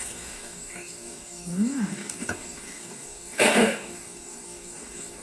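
A person eating at a table over a steady background hum. There are faint handling sounds on a plate, a short low hum from the throat about one and a half seconds in, and one short loud noise about three seconds in.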